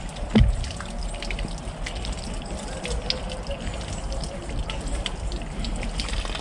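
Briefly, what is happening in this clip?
Water trickling steadily from the spigot of a collapsible plastic water jug onto hands.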